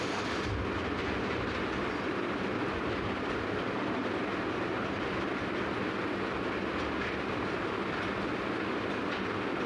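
Steady rumbling background noise of a hall, with no distinct events.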